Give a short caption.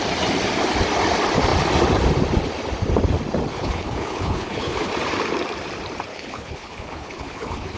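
Ocean surf breaking and washing over a sand-and-pebble beach, the rush of water swelling and easing as each wave comes in and draws back.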